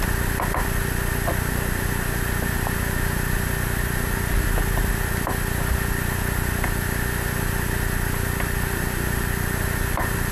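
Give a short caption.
Irregular single clicks of someone working a computer, about a dozen spread unevenly, over a steady faint electrical hum.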